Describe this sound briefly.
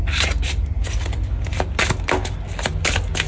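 A deck of tarot cards being shuffled by hand: an irregular run of soft card slaps and ticks.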